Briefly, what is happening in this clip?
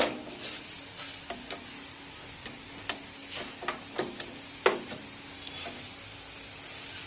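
Metal knocks and clinks as a paste-ink assembly with brass gears is handled and fitted onto the shafts of a steel printing machine.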